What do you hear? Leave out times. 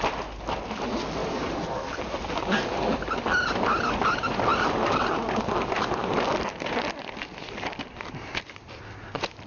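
Plastic sheeting over PVC hoops rustling and crinkling as it is handled and pulled down to close up the side of a cold frame.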